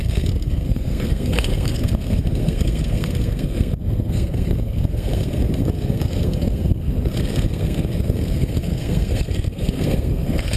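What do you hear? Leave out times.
Mountain bike rolling fast down a dirt singletrack, heard through a helmet camera: a steady low rush of wind on the microphone and tyres on loose dirt, with scattered clicks and rattles from the bike over bumps.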